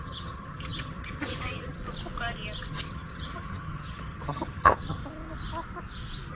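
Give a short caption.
A flock of brown hens clucking as they forage, with many short calls throughout.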